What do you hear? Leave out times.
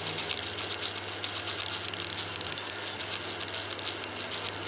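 Upright vacuum cleaner running steadily, its floor head pushed back and forth over a carpet mat and sucking up crunchy debris, which crackles and ticks as the bits are drawn in over the motor's steady hum and rushing air.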